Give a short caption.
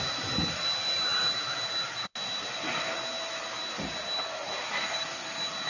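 Corded stick vacuum cleaner running steadily over a tiled floor, a faint even rush and whine with a few soft knocks.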